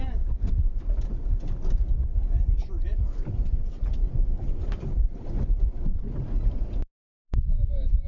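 Open-boat ambience dominated by a heavy low rumble of wind on the microphone, with faint voices and a few light clicks. The sound cuts out completely for about half a second near the end.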